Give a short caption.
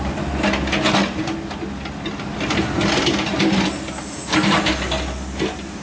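New Holland backhoe loader's diesel engine running steadily under load while its bucket scrapes and knocks through broken concrete and soil, with repeated clattering of rubble.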